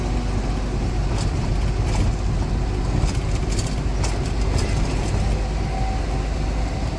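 Steady low rumble of a motor vehicle engine running, with a few faint clicks.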